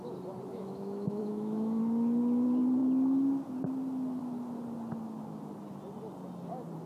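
A motor's hum slowly rising in pitch, loudest about two and a half to three and a half seconds in, then slowly falling away. Two sharp knocks, the louder one about three and a half seconds in.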